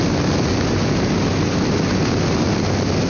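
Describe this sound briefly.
Single-engine propeller light aircraft in cruise flight, heard from a camera on its wing: a loud, steady rush of airflow mixed with the even drone of the engine and propeller, unchanging throughout.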